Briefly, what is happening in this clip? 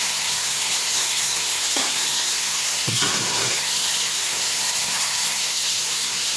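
Food sizzling steadily in hot oil as chopped liver, onion, tomato and spice paste are stirred in a pot with a wooden spatula.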